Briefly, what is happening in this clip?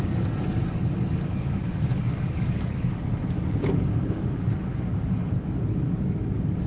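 Small car's engine and road noise heard from inside the cabin while driving slowly through town traffic.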